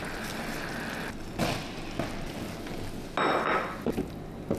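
Butter and honey bubbling with a soft sizzle in a copper saucepan, then several knocks and clinks of a spatula against the pan as ground almonds and sugar are stirred in. The loudest clink, about three seconds in, rings briefly.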